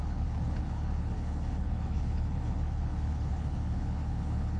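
Steady low mechanical hum with a faint steady higher tone above it, from running machinery.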